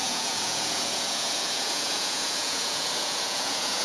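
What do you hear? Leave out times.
Steady, loud hiss of compressed-air workshop equipment running without a break, the noise weighted toward the high end.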